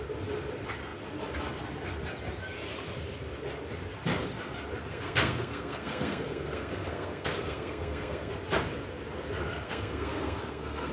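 Loaded coal hopper wagons of a freight train rolling past at close range: a steady rumble of wheels on rail, clickety-clack, with several sharp knocks, the loudest about halfway through.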